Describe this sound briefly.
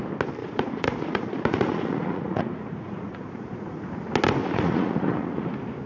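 Fireworks display: aerial shells bursting in quick clusters of sharp bangs, each cluster trailing off in an echo.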